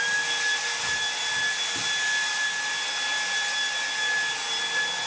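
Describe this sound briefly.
Shunzao L1 cordless stick vacuum's brushless motor running with a steady whine that wavers slightly as the floor head moves across parquet and rugs.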